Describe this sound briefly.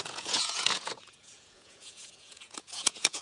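Stiff clear-plastic blister pack crinkling and crackling as it is pulled open and the GPS module and cable are taken out, a dense run of clicks.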